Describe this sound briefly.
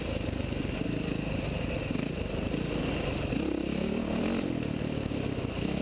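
Dirt bike engine running hard on a rough trail, heard close up from a camera on the bike. The revs rise and fall as the rider works the throttle and gears, over a constant rattle and clatter of the bike on the rough ground.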